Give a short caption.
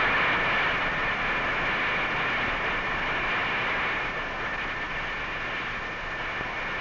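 Compressed air rushing steadily from the tip jets of a hose-fed cruciform hovering test model.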